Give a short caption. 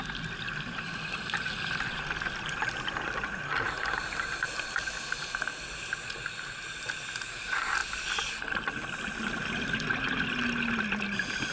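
Underwater audio of scuba breathing.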